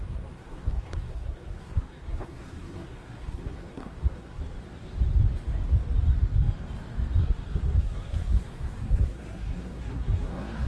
Soundscapes > Urban
walking on the street